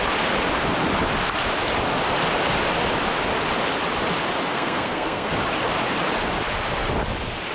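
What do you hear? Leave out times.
Rushing whitewater of river rapids around a canoe, a loud, steady roar of water, with wind buffeting the microphone.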